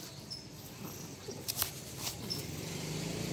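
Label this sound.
vehicle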